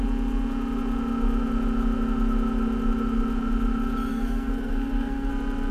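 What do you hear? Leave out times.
A steady low drone with a stack of overtones, and fainter higher tones that waver and drift over it.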